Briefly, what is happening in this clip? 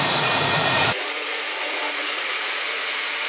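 Bosch plunge circular saw running along its aluminium guide rail, cutting a groove about 2 mm deep in the wooden benchtop.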